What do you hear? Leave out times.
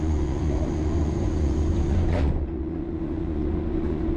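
JR Kyushu diesel railcar engine idling with a steady low hum, heard from inside the carriage, with scattered light clicks.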